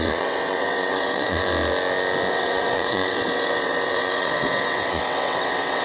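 Electric animal clippers starting up and running steadily with an even buzz, shaving a goat's hair.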